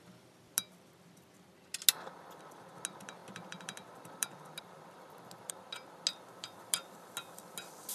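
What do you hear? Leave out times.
Pork belly, kimchi and onion sizzling as they fry on a griddle pan, with wooden chopsticks and a wooden spatula clicking and scraping against the pan as the food is stirred.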